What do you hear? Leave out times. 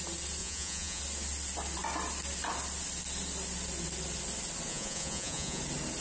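Potato matchsticks, onion and green chilli frying in oil in a non-stick kadai, a steady soft sizzle.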